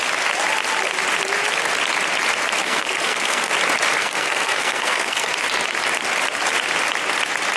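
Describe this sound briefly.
A large audience clapping steadily.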